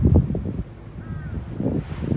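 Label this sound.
wind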